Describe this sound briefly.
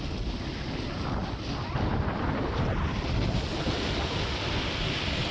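Wind buffeting the microphone while a snowboard slides and carves over packed snow, its edges scraping in a hiss that swells and fades with the turns.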